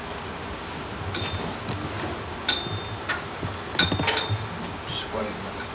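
Scattered light clicks and clinks of household items being handled among packing boxes, several with a brief high ring, like glass or metal knocking together.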